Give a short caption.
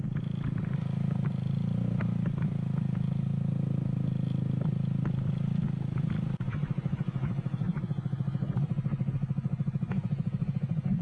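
Motorcycle engine running at a steady, held throttle while the bike is ridden in circles on its back wheel, with scattered light clicks and clatter.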